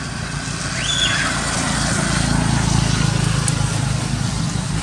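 Low engine rumble of a vehicle on a nearby road, growing louder as it approaches, with one brief high chirp about a second in.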